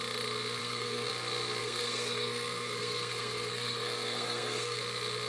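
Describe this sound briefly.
Bench grinder with a polish-loaded buffing wheel running steadily, with a constant motor hum and whine. A sanded plastic headlight lens is touched lightly against the spinning wheel, giving a few brief hissing brushes as the lens is buffed clear.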